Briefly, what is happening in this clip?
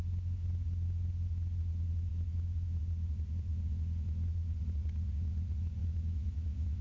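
Toyota 4A-GE four-cylinder engine on Weber 45 carburettors, running on a first custom MegaJolt ignition curve.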